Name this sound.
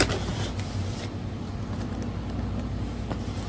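cardboard box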